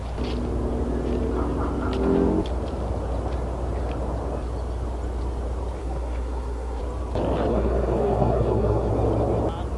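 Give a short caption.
Outdoor ambience with a steady low hum and scattered light ticks.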